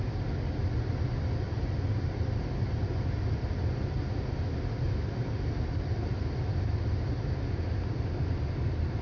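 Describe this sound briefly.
Strong storm wind blowing hard against the microphone, a steady low rumbling rush with no letup.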